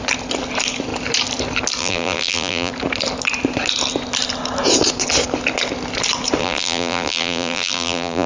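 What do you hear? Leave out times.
Close-miked eating of steamed momos dipped in chutney: bites and chewing, with a dense run of short, sharp mouth clicks throughout. A faint steady low hum sits underneath.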